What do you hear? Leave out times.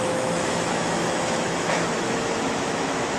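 Steady rushing noise of a commercial kitchen's fans and machinery, with a faint steady hum underneath.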